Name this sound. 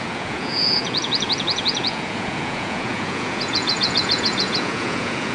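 stream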